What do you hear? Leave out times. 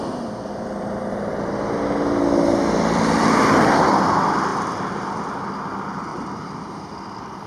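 Jet engines of a large jet air tanker passing low overhead.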